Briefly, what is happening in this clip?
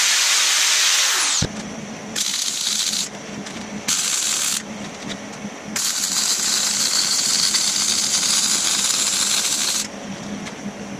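Angle grinder grinding steel.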